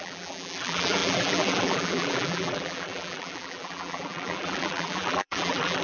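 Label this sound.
ocean waves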